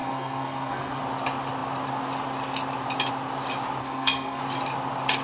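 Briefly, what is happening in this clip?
Scattered light clicks and taps of kitchen prep.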